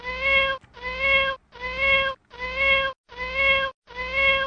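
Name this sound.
cat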